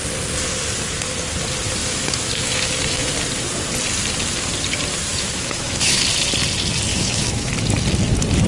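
Garlic sizzling in oil on a stainless steel griddle over wood embers as whole raw prawns are laid into it, a steady frying hiss with a few sharp pops. A louder burst of hissing lasts about a second and a half a little past the middle.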